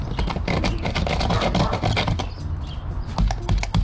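Hand tool scratching into textured stucco to scribe a mark where a hole will be drilled, followed near the end by a quick run of sharp clicks.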